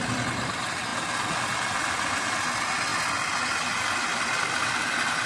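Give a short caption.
Hermetic refrigerator compressor running steadily while it sucks oil up a tube from a bottle into its suction line: an even hum with a hiss.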